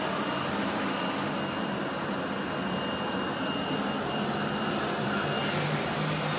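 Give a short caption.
A pneumatic vacuum feeder (vacuum conveyor) running: its vacuum pump pulls air and powder through the flexible suction hose with a steady rushing noise.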